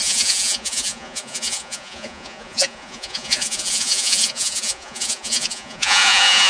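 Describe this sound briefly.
Duracoat aerosol spray can hissing in a series of short bursts as a coat goes onto a pistol slide.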